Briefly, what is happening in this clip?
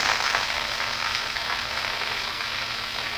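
Audience applauding, many hands clapping at once in a dense, steady patter.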